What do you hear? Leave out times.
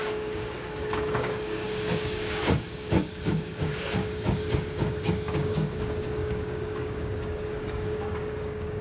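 Narrow-gauge steam locomotive standing with a steady hiss and hum.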